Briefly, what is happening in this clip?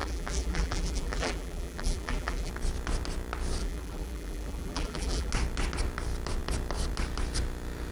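Chalk writing characters on a chalkboard: faint short taps and scratches of the strokes, coming in irregular clusters.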